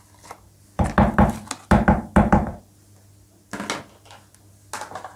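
Knocks and clatter from kitchen containers and utensils being handled and set down on a tabletop, in several short clusters, loudest between about a half and two seconds in.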